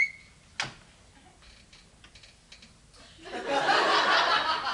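Audience laughing, breaking out about three and a half seconds in after a few quiet seconds that hold only a short squeak and a single knock.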